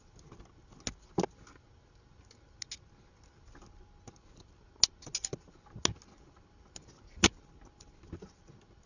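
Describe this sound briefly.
Irregular sharp clicks and snips of hand tools working on wiring: wire cutters trimming wires and a crimping tool closing on Molex crimp pins, with a couple of short stretches of wire and tool rustling.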